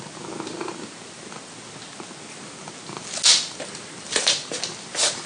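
A cat eating fish food pellets from a small plastic tub on a wooden floor: a few sharp clicks and crunches in the second half, the loudest about three and a half seconds in.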